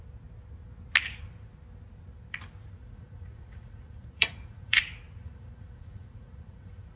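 Snooker shots: the cue tip striking the cue ball and the balls knocking together, heard as sharp single clicks, one about a second in, a fainter one a little later, then two about half a second apart near the middle, over a faint arena hush.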